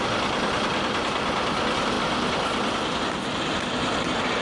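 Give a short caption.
Heavy construction machinery engine running steadily while a toothed steel pile casing is drilled into the ground.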